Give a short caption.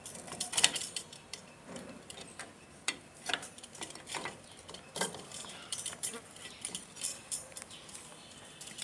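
Irregular metallic clicks and clinks of drum-brake shoes and return springs being handled and fitted onto a Bajaj three-wheeler's rear brake backplate, with a few sharper knocks among them.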